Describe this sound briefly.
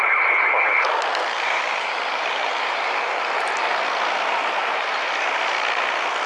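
Steady noise of a light propeller aircraft's engine running on the airfield.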